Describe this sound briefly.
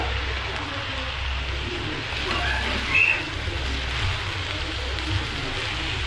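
Rice and sugar sizzling in hot oil in a steel kadai, stirred with a spatula that knocks and scrapes against the pan a few times.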